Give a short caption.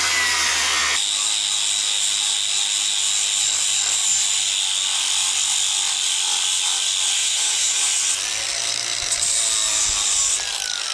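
Angle grinder running at full speed and grinding steel drum-mulcher teeth to sharpen them, its whine dipping each time the disc bites and rising again as it is eased off.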